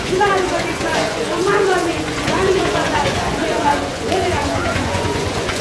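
A woman's voice speaking through a handheld microphone, over a steady hiss.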